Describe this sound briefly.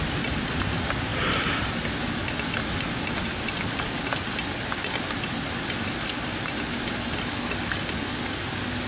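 Steady rain hissing and pattering.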